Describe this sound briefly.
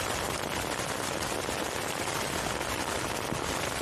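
Heavy rain pattering steadily on the hammock tarp overhead and the ground around it.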